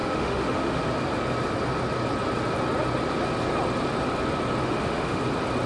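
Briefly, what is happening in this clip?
Rear-mounted engine of a Hyundai Super Aero City natural-gas (CNG) city bus idling while stopped, heard close to the rear grille: a steady engine rumble with a constant high-pitched whine over it.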